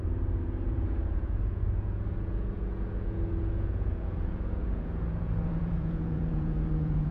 Floridsdorfer Hauptstraße, Wien, Austria - Trains on Floridsdorf bridge
Recording under Florisdorf bridge. Trains are passing by, little plane is flying.
Österreich, 15 August